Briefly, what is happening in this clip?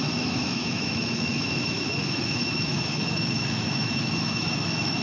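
Steady forest background: a low distant rumble under a constant high-pitched insect drone.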